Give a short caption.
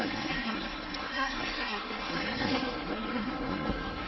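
Wind on the microphone and shallow surf washing around a wader's legs.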